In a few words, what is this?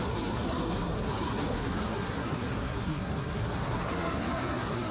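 ocean surf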